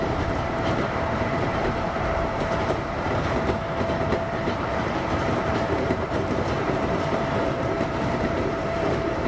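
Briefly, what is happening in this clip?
Kintetsu 1021 series electric train running at speed, heard from inside.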